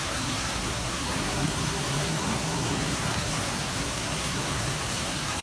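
Water jetting up from a burst pipe in the street, a loud steady rushing spray. Near the end it cuts off abruptly, and a short TV-static buzz with a steady tone begins.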